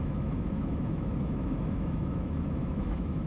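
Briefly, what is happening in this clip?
Airbus A320 cabin noise in the climb after takeoff: a steady low rumble of jet engines and rushing air.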